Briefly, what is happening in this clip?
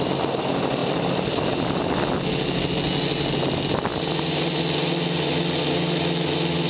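Multirotor drone's electric motors and propellers buzzing steadily in flight, heard up close from the onboard camera. The pitch drifts up and down as the throttle changes, over a rush of air noise.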